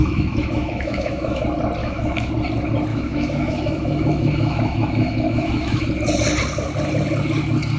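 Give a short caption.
Boat engine running steadily under the hiss of wind and water.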